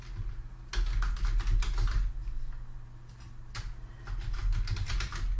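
Typing on a computer keyboard: quick runs of keystrokes in several bursts with short pauses between them, over a steady low hum.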